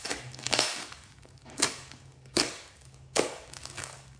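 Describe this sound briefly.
Hands squeezing, pressing and stretching a thick mass of glitter slime: irregular sticky crackles and pops as trapped air bursts out, with a few louder pops. A faint steady hum runs underneath.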